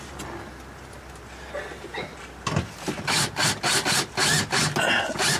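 Short rasping scrapes, repeated about three times a second, starting nearly three seconds in after a quiet stretch.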